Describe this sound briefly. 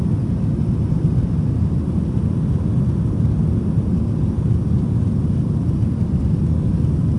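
Cabin noise of a Boeing 737-900ER during its takeoff roll and climb-out: the two CFM56-7B27E turbofans at takeoff thrust, heard as a loud, steady, heavy low rumble with a faint steady whine above it.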